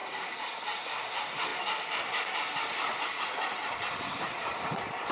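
Steam locomotive No. 850 Lord Nelson, a Southern Railway Lord Nelson class 4-6-0, running slowly in with a steady hiss of steam. A few metallic clanks from the wheels on the track come in about two seconds in and near the end, and the sound grows louder as the engine approaches.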